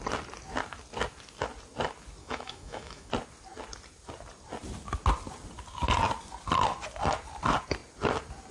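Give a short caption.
Wet chalk coated in gray clay paste being bitten and chewed: a steady run of gritty crunches.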